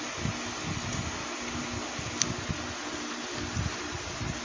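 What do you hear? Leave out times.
Steady, fan-like background whir with an uneven low rumble and a faint steady hum.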